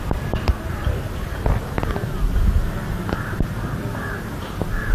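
Crows cawing several times in the background, the calls coming more often near the end. Sharp single clicks and knocks fall here and there through it; the loudest is a little after three and a half seconds in.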